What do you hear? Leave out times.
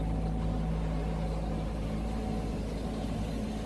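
Gleaner S77 combine running under load as it picks up and threshes swathed oats: a loud, steady machine drone with a low engine rumble and a constant whine.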